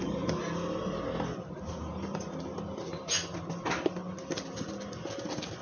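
Plastic food tub's lid pressed on with a few sharp clicks, then the tub handled and shaken, the fish knocking inside as they are coated in breading mix, over a low steady hum.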